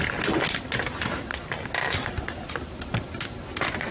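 Handling noise at a workbench: scattered light clicks and taps, with two brief rustles about half a second and two seconds in.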